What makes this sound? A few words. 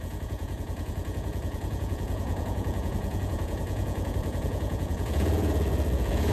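UTV engine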